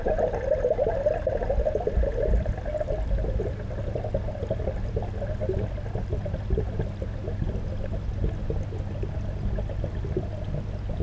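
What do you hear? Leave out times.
Pond water rushing and pouring, heard from underwater, muffled, with a low steady hum underneath.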